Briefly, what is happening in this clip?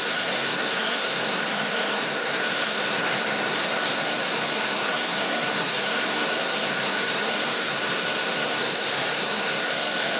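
Several Pilatus PC-9/A turboprops, PT6A engines, idling on the ground with propellers turning.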